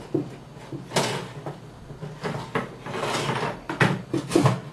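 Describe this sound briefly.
A small wire bird cage clattering and knocking as it is handled and its wooden spacer slats are pulled out and laid on the table, with a few short scraping slides of wood against metal and plastic. The knocks come irregularly.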